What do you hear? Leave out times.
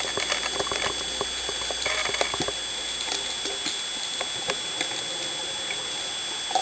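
Underwater sound picked up by a diving camera: scattered small clicks and crackles with faint gurgling, over a steady faint high whine.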